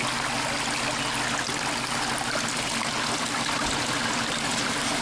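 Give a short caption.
Shallow rocky creek trickling steadily, with a four-wheel-drive's engine running at a low, steady pace underneath as it comes down the track to the crossing.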